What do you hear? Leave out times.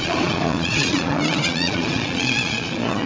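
A flock of cockatoos calling overhead: many screeches overlapping into a continuous din.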